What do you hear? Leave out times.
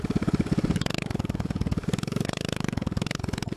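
Coleman CT200U mini bike's 196cc single-cylinder OHV four-stroke engine running under way, heard close up with wind noise over the microphone.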